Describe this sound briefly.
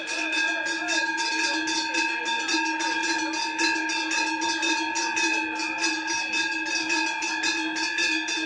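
Petrol snowblower engine running steadily while it throws snow.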